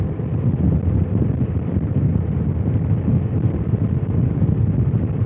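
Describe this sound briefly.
Wind buffeting the microphone on a moving Honda CRF250 Rally, with the bike's single-cylinder engine running steadily underneath at an even riding pace.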